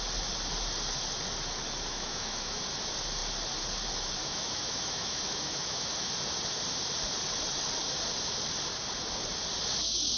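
Steady outdoor background hiss, an even noisy wash with no distinct events. About ten seconds in, the lower part drops away, leaving a brighter, thinner high hiss.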